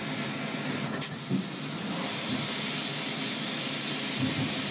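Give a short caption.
CNC lathe cutting with flood coolant: a steady, loud hiss of coolant spraying onto the spinning workpiece.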